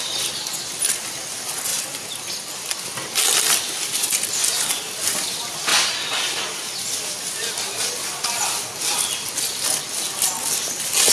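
Dry fallen leaves crackling and rustling under a macaque's steps and hands as it forages, with a louder crunch about three seconds in and another near the end.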